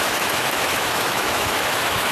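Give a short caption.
Lawn sprinkler spraying water, a steady hiss of falling droplets.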